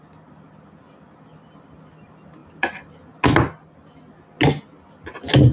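Room tone, then about two and a half seconds in, four short knocks roughly a second apart: a green plastic knife cutting through a ball of dough against a granite countertop, and the knife being set down.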